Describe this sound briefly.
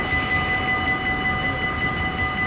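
Level crossing warning bell ringing without a break while the crossing stays closed, over a low murmur of distant voices.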